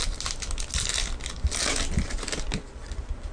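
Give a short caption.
Foil wrapper of a Panini Select baseball card pack being torn open and crinkled, in several short rips.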